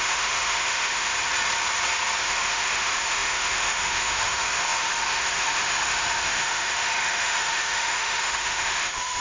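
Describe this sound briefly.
Band sawmill running steadily with no wood in the cut: a constant high whine over a low hum.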